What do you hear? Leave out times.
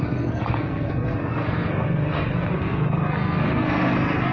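Road traffic running steadily.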